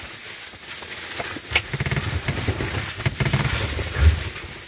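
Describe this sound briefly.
Handling noise on a phone's microphone.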